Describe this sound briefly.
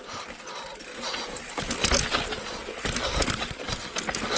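Cube Stereo 170 full-suspension mountain bike descending a rocky trail at speed: tyres knocking and crunching over rocks and loose dirt, the bike rattling and clattering with every hit, and wind rumbling on the camera's microphone.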